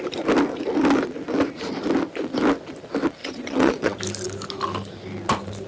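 Close-miked chewing of a big piece of wet eating chalk: wet, crunchy mouth sounds at about two chews a second, then a fresh bite near the end. From about four seconds in, a steady low hum sits underneath.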